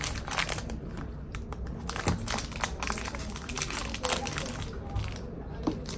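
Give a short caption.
Irregular crinkling and rustling of something being handled at close range.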